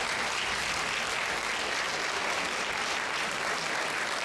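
Audience applauding steadily, a dense clapping at the end of a stage number.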